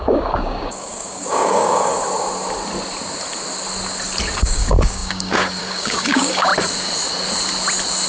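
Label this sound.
water splashing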